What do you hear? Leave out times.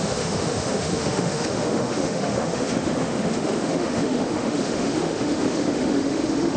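Victorian Railways K-class steam train approaching, its rumble growing louder.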